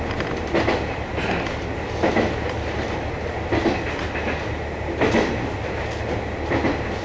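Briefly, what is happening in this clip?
KiHa 48 diesel railcar running along the line: a steady low engine and running drone.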